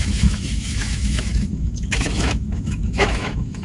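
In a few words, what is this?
chewing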